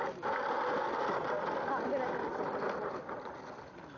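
RC model plane landing close by and running out along the ground: a loud rush of noise that starts suddenly and fades over about three seconds as it slows.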